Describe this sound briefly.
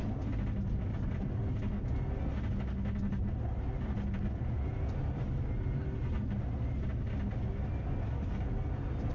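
Subaru Impreza N11 rally car's turbocharged flat-four engine heard from inside the cabin under hard acceleration.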